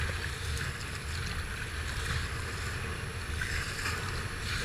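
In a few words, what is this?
river rapids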